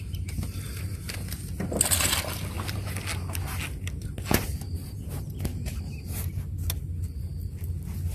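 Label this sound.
background noise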